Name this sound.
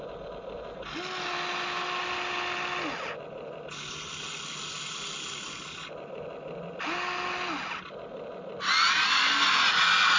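RC excavator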